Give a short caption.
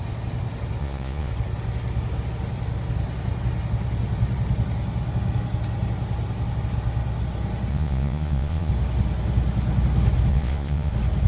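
Heavy truck's diesel engine droning steadily with road noise, heard from inside the cab while driving.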